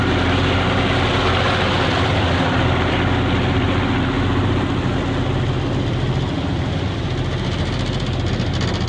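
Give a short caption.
Boat engine on a flat-bottom boat running steadily under way.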